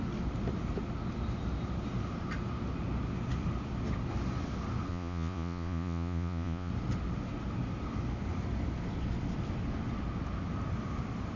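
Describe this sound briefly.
Cabin noise of an N700-series Shinkansen running at speed: a steady deep rumble from the running gear and rails.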